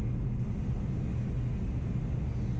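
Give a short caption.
Steady low rumble and rushing noise inside the passenger cabin of a Nozomi Shinkansen bullet train running at speed.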